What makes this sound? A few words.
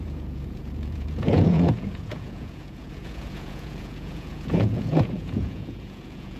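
windshield wipers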